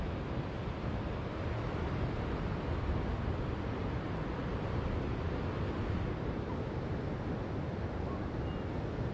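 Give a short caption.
Surf washing over a rocky shore with wind blowing across the microphone: a steady rushing noise, heavy in the low end.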